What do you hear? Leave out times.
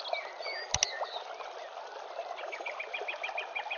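Outdoor woodland ambience: birds chirping and trilling in short calls over a steady background hiss.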